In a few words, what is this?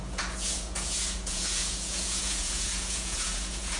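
broom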